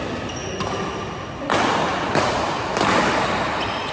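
Badminton rally: racket strings hitting the shuttlecock three times in quick succession, about two-thirds of a second apart, each hit ringing in the hall. Between the hits come fainter clicks and short squeaks of shoes on the court floor.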